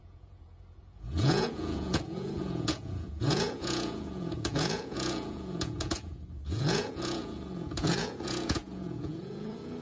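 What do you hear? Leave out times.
Mercedes C55 AMG's 5.4-litre V8 revved repeatedly through its quad-tip exhaust.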